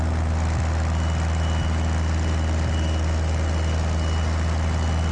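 Cessna 172B's six-cylinder Continental O-300 engine and propeller droning steadily in the climb, heard inside the cabin. A faint high whine comes in about half a second in and stops near the end.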